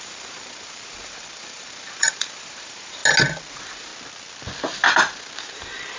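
Small metal scissors clicking: two quick clicks, then a louder knock about a second later as they are put down. Soft handling noise of the crocheted acrylic fabric follows near the end.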